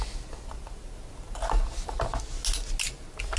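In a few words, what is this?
cardboard box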